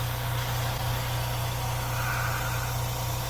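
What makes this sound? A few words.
airbrush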